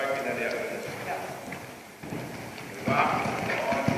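A horse's hoofbeats on soft arena footing, in the three-beat rhythm of a canter, growing clearer from about halfway through. A person's voice is heard talking over them.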